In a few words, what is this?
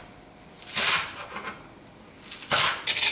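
knife, grater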